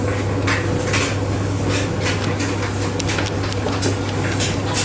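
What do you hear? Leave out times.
Speed Queen front-loading tumble dryer running with a load of towels on high heat: a steady low hum with many irregular light clicks and clinks.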